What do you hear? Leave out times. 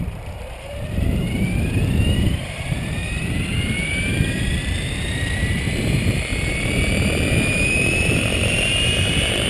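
Gaui X5 electric RC helicopter spooling up.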